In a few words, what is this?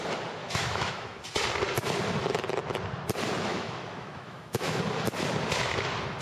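fireworks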